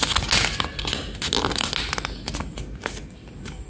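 A sheet of paper being folded and creased by hand: rustling, with a few sharp crackles in the first two seconds, then quieter handling.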